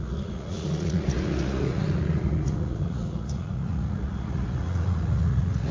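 Low engine-like rumble with a faint drifting hum, swelling about a second in and again near the end, with a few faint ticks.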